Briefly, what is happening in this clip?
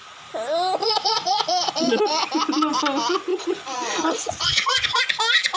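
A baby laughing.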